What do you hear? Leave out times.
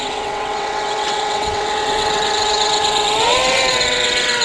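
Electric motor and propeller of an RC model autogyro whining in flight, its pitch rising and falling several times.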